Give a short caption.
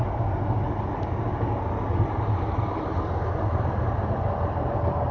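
Red regional train standing at a station platform, its steady low rumble running continuously.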